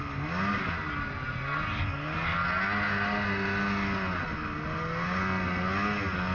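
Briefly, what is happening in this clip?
Snowmobile engine pulling through deep powder. Its pitch rises and falls again and again as the throttle is worked.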